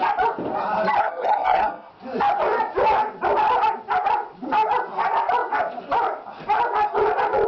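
Young German Shepherd dogs barking rapidly and almost without pause. This is excited drive barking at a decoy swinging a sack during protection training.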